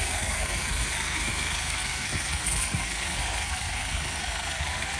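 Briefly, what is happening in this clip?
Mercedes-Benz Sprinter van's engine running steadily at idle or low speed, faint.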